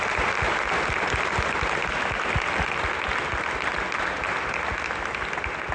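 Audience applauding with steady, many-handed clapping that tapers off near the end.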